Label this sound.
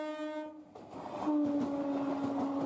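train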